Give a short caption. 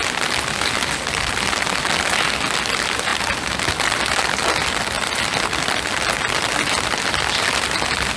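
Spring rain falling steadily: an even hiss with scattered ticks of single drops.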